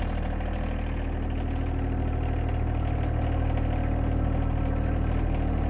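Engine idling steadily, a constant low running sound that holds without change.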